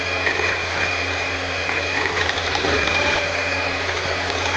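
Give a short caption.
Electric hand mixer running steadily, its two wire beaters whisking a thick mango ice-cream mixture in a glass bowl.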